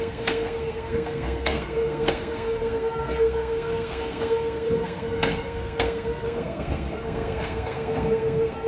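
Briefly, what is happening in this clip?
Hankyu 1300-series electric train rolling slowly past, its wheels clacking over rail joints at irregular intervals, with a steady high whine throughout.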